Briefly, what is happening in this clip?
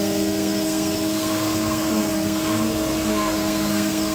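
CNC flatbed cutting machine running while cutting thick PVC sheet: a steady machine hum with short motor whines rising and falling in pitch as the cutting head moves.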